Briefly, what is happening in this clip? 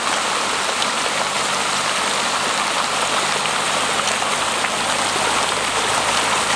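Floodwater rushing steadily across a road surface, a constant gushing hiss of shallow running water.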